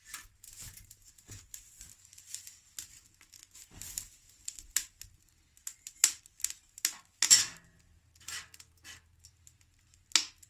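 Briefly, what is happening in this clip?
Wood fire burning in a small steel wood stove: irregular crackling with sharp pops, a few of them much louder.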